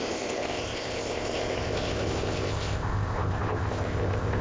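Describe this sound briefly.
A truck engine running steadily.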